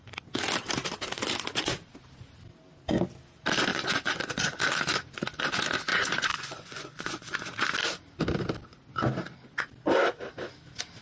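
A foil-and-plastic sachet of chocolate sauce mix crinkling as it is handled and torn open, in irregular rustling bursts with one sharp snap just under three and a half seconds in.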